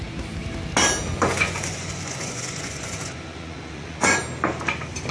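Steel bars of a freshly welded grille clanking: two sharp metallic strikes about three seconds apart, each followed by a few lighter clinks, over a steady low hum.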